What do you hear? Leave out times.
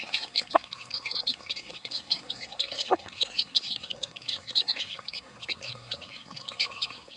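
A brood of young chicks peeping constantly while feeding, many short high peeps overlapping. A few sharp taps stand out among them.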